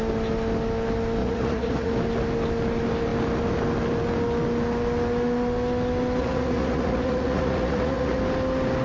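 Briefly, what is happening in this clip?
Suzuki Hayabusa's inline-four engine running at highway cruise under heavy wind rush.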